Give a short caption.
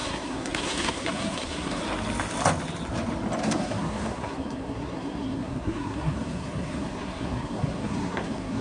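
Mahindra SX90 backhoe loader's diesel engine running under load, its pitch wavering as the hydraulics swing and dig with the backhoe arm, with a few sharp knocks of the bucket and gravel.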